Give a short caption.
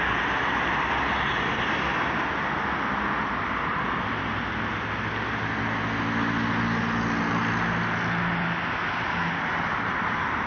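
Steady road traffic noise: cars passing on a busy multi-lane city road.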